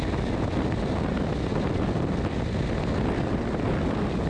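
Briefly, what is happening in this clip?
Motorcycle cruising at a steady highway speed: constant wind rush on the bike-mounted microphone, with a low rumble of engine and tyres beneath it and no change in speed.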